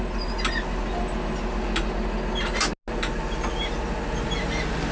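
MSRTC bus's diesel engine running, heard from inside the passenger cabin as a steady low hum, with a few sharp knocks or rattles. The sound cuts out for a moment about halfway through.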